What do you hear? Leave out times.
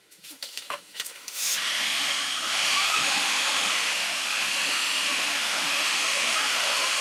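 A few scrapes and clicks as dry concrete premix is scooped into a batch that was too wet.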